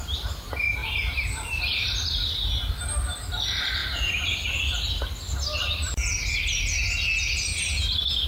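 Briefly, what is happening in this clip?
A faint chorus of woodland songbirds, many overlapping chirps and trills.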